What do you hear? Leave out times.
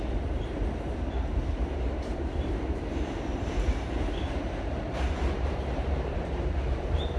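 Inside a New York City subway A-train car running at speed through the tunnel: a steady deep rumble of wheels on rail, with faint short high-pitched wheel squeaks now and then.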